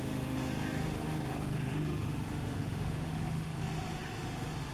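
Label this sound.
vehicle engine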